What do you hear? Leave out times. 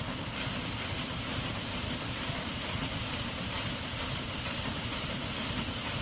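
Water rushing out from under a water-powered sawmill into the creek: a steady, even rush with a low rumble and no rhythm.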